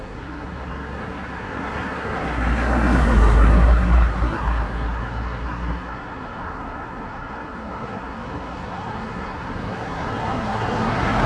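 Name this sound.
traffic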